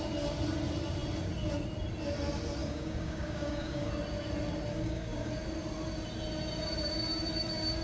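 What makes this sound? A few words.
train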